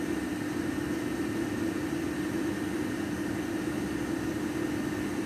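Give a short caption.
Hamworthy Wessex Modumax Mk3 gas boiler module firing on its burner with a steady roar and a hum. It is running with no water circulating through it, which the engineer says leaves the boiler kettling and overheating.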